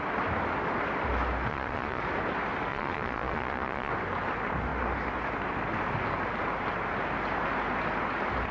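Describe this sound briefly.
Opera house audience applauding steadily.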